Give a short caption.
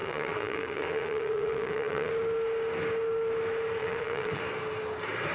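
Harsh noise from a live noise performance: a loud, dense, unbroken roar.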